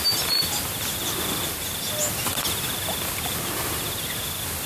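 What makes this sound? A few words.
water splash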